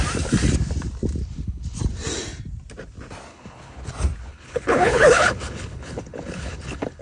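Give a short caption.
Rasping and rustling of gear being handled as a rifle is drawn out of a soft rifle case, with the case's zipper running in stretches.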